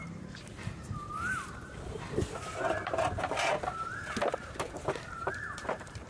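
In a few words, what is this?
chicken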